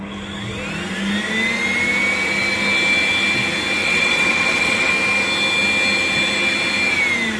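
The Arçelik S6840 vacuum cleaner's motor starts, winds up in a rising whine over about a second and a half and runs steadily, then its pitch starts to fall near the end. It is running at low power, held at its minimum stable speed because the power adjustment control is not engaged.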